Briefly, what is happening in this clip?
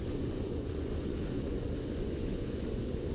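Single-cylinder four-stroke dual-sport motorcycle engine running at speed, its pitch rising and falling again and again with throttle and gear changes. It sits over a steady rush of wind noise on the bike-mounted camera.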